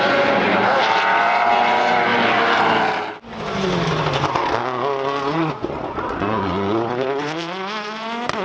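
A Citroën DS3 rally car's turbocharged four-cylinder engine revving hard, its pitch sweeping down and back up again and again through braking and gear changes, with sharp cracks from the exhaust near the end. Before it, a separate engine note runs for about three and a half seconds and cuts off suddenly.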